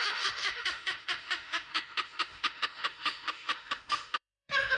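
A person laughing in a fast, even ha-ha-ha, about six beats a second, that cuts off abruptly a little over four seconds in.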